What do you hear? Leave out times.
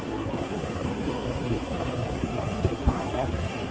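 Steady wind rumble on the microphone over shallow sea water sloshing and lapping.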